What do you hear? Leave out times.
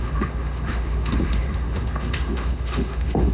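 Cats eating from plastic bowls: faint, irregular crunching of dry kibble with small clicks, over a low steady hum.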